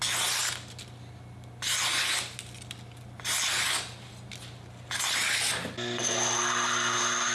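Freshly honed chef knife slicing through a sheet of paper in five short swishing cuts, testing the edge. From about six seconds in, the Tormek T8 wet grinder runs with a steady hum while its stone grader rasps against the spinning grindstone to change its grit.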